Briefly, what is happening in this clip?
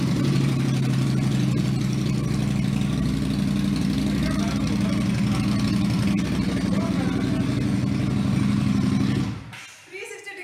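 Cruiser motorcycle engine idling steadily with a loud, even low note.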